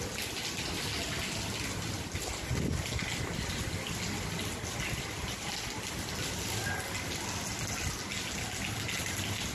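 Heavy rain pouring down steadily, with a dense patter of drops and splashing water. A single thump stands out about two and a half seconds in.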